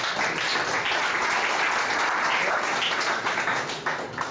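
A crowd of people applauding, the clapping thinning out near the end.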